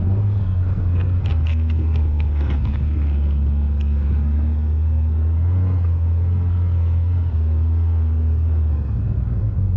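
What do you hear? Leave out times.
Side-by-side UTV engine running while driving along a dirt trail.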